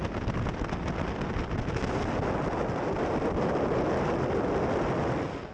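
Wind and engine noise aboard a Navy assault craft under way, with wind buffeting the microphone. The noise drops sharply for about a second near the end.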